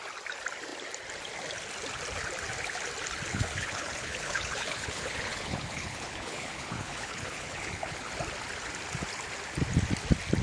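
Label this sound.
water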